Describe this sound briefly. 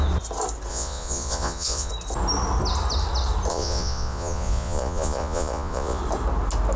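Scattered small clicks and taps from hands and a screwdriver working brass pipe fittings on a plastic water barrel, over a low steady hum.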